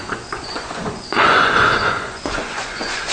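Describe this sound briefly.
Hydraulic bottle jack being pumped by hand to raise a car body off its frame.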